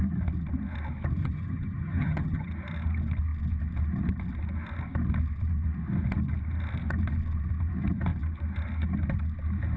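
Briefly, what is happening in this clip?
Steady wind buffeting and water rushing from a camera mounted on a racing double scull under way, with a heavy constant low rumble.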